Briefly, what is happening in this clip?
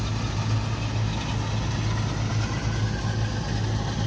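Tractor-driven Punni back-to-back thresher running steadily: the tractor's diesel engine working under load through the power take-off, with the thresher's drum and blower adding a steady whir over a constant low hum.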